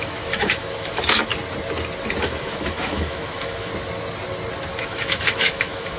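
Scattered clicks and knocks of hand-handling the plastic and metal parts of a disc sander while an Allen key is used on the sanding table's bracket and the table is worked loose. One sharper knock comes about a second in, and a quick run of clicks near the end.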